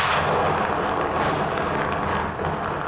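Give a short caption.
Building demolition on a film soundtrack played over a hall's speakers: continuous loud noise of collapsing masonry with a low rumble, and a few sharper crashes.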